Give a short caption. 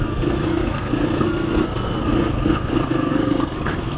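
KTM 350 EXC-F single-cylinder four-stroke dirt bike engine on a slow trail, the throttle opened and shut in short bursts.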